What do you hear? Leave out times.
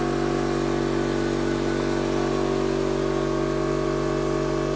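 Workshop air compressor switching on and running loudly at a steady, unchanging pitch.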